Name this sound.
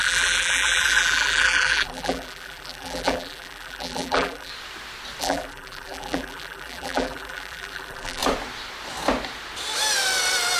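drill and hammer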